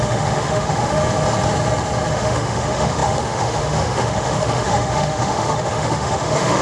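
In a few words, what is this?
oil burner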